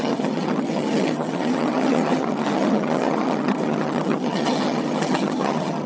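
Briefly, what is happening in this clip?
Steady running noise of a moving passenger train, heard from an open coach window: the wheels rolling on the rails with scattered faint clicks, mixed with wind on the microphone.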